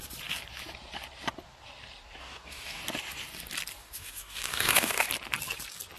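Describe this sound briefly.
Close-up handling noise: a plastic bag crinkling and paper towel rustling, with scrapes and clicks, as a plastic oil filter housing cap is twisted off by hand.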